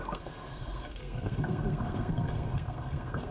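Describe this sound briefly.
Underwater sound picked up through a dive camera's housing.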